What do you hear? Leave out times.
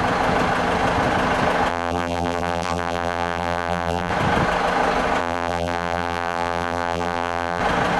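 Heavy diesel engine idling steadily: an even, low hum that does not change in pitch or level.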